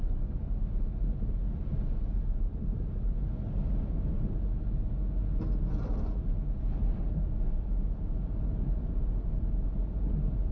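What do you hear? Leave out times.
Steady low rumble of a car driving, heard from inside its cabin, with a few brief higher swishes scattered through.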